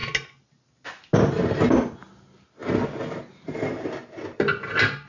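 Metal clinking and scraping of a wrench and nuts being worked on a replacement stud in a VW air-cooled engine case. A few small clicks, a louder clank about a second in, a run of clinks and scrapes in the second half, and another clank at the end.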